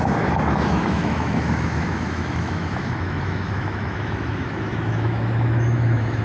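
Steady traffic noise of vehicles running, with a low engine hum that grows stronger about four and a half seconds in.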